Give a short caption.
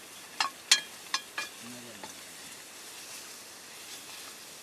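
Mutton frying in a metal wok over a wood fire, sizzling steadily.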